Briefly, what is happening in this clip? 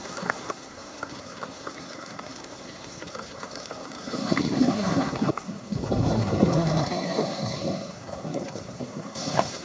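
Scuba regulator breathing underwater.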